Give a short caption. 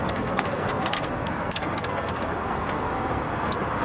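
Steady running noise of a vehicle, with light scattered clicks and taps of a small metal bracket and its screws being handled.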